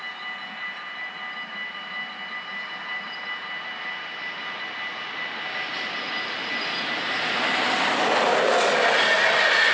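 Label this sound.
train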